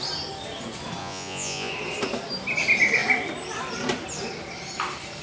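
Small birds chirping, with two rapid trills, one about halfway through and one near the end. A few sharp clicks come from a screwdriver working at the metal fan grille of an air-conditioner outdoor unit.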